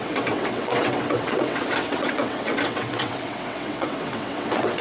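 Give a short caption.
Komatsu PC78MR-6 excavator's diesel engine running while the bucket digs in soil and stones, with several bursts of clattering stones and scraping.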